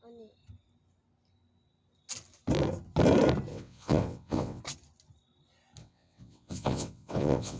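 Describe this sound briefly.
A child's feet stomping and scuffing on wooden deck boards during ninja-style kicks and lunges, in two loud clusters of thuds and scrapes after a quiet start.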